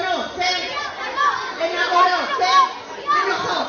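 A crowd of schoolchildren's voices, many high voices calling out and chattering over one another.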